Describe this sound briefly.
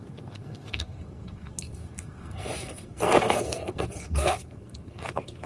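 Close-miked chewing and biting of a spicy chicken-feet meal.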